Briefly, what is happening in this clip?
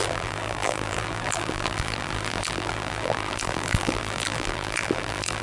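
Close-up eating sounds of crispy-skinned grilled pork belly (liempo) being bitten and chewed: irregular crunches and wet mouth clicks throughout.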